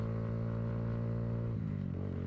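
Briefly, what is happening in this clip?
Kawasaki Z125 mini bike's 125 cc air-cooled single-cylinder engine running under way at a steady cruising pitch. The revs drop and pick back up a few times.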